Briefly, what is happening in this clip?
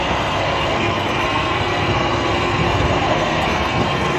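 Steady running of idling fire apparatus engines, an even rumble with no break or change.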